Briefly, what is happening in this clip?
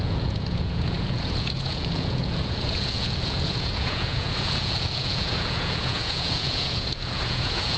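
Wind buffeting the microphone, a steady low rumble over waterside ambience.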